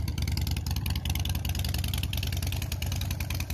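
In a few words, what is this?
motorcycle engine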